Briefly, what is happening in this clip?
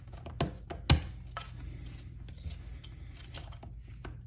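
Sharp clicks and taps of a thin metal tool prying at the black plastic housing of a table-saw paddle switch as it is taken apart.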